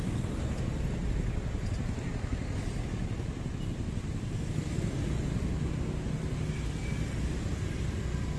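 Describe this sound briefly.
Steady road-traffic noise: car and motorcycle engines running close by as traffic at a signalled crossroads moves off, with a constant low hum from the recording vehicle.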